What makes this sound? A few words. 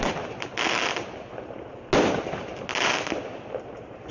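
fireworks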